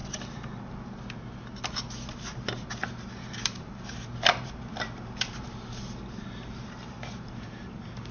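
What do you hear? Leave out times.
Scattered light clicks and taps of a hand feeling around and moving the plastic overflow tank and nearby parts on a motorcycle engine, over a steady low hum.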